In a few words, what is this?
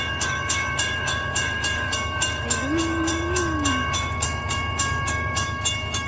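train horn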